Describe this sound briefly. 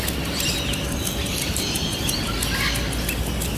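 Birds chirping, with scattered short calls over a steady low background noise.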